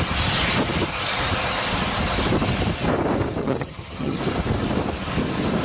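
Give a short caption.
SR N15 'King Arthur' class 4-6-0 steam locomotive No. 30777 Sir Lamiel arriving slowly, with a loud, steady hiss of steam from the open cylinder drain cocks.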